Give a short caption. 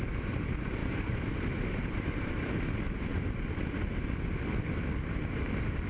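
Steady wind rush on the microphone over the drone of a Yamaha Ténéré 250's single-cylinder engine, cruising at about 90 km/h.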